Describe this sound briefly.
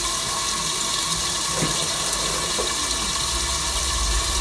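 Chicken thighs sizzling steadily in a covered frying pan over a gas flame, heard as an even hiss under the lid.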